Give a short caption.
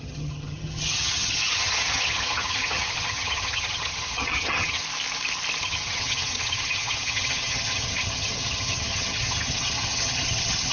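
Whole crucian carp pan-frying with ginger slices in hot oil in a wok.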